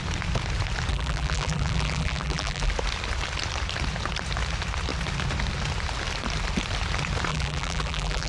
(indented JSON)
{
  "title": "Rain, trains, clangy bells, autumn robin, ravens, stream from the Schöneberger Südgelände nature reserve, Berlin, Germany - Rain on crackly autumn leaves and passing trains",
  "date": "2021-11-27 17:22:00",
  "description": "Schöneberger Südgelände is located on the former Tempelhof railway yard. Since it's closure nature has reclaimed the area. Rusty tracks still run through it and preserved trains and rail infrastructure are part of the now wooded landscape. Because of its industrial past it has a totally unique ecology unlike anywhere else in Berlin (300 moss species are found there). It lies between today's SBahn and the current main line south from the city, so trains at full power, or slowly passing by, are dominant events in the soundscape. These recordings are taken from a 24hr stream set up in late November. This one is at night during light rain. The microphones are hidden under fallen leaves onto which the rain drops. it is windless.",
  "latitude": "52.46",
  "longitude": "13.36",
  "altitude": "45",
  "timezone": "Europe/Berlin"
}